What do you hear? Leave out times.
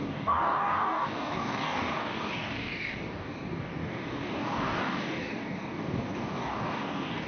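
Road traffic on a multi-lane city avenue: steady tyre and engine noise.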